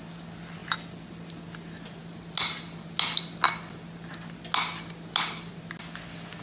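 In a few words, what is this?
salad tossing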